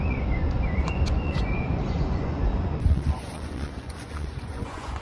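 Wind buffeting the microphone, heard as a low rumbling hiss that eases about three seconds in.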